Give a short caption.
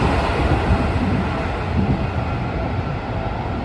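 Seibu 6000 series aluminium-bodied electric train accelerating away from the platform.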